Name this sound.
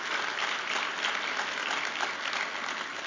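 applause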